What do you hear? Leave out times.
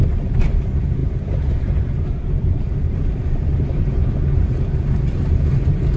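Steady low rumble of a car's engine and tyres on the road, heard from inside the moving car.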